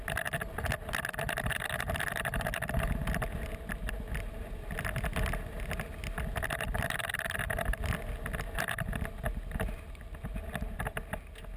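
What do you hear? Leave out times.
Toyota Tacoma pickup driving over a gravel and dirt track, heard from a camera mounted low beside the wheel: tyres crunching and crackling over stones under a constant road rumble.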